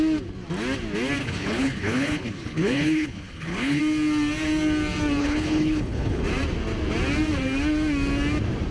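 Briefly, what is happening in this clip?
Polaris two-stroke snocross race snowmobile engine revving hard, its pitch rising and falling again and again as the throttle is worked over the bumps and jumps. A few times it is held steady at high revs, and there are several brief dips where the throttle is let off.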